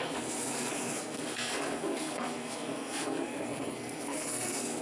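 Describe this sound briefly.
Corded electric hair clipper with a number two guard buzzing steadily as it is run over a toddler's scalp. Many short, sharp clicks and knocks sound over the buzz.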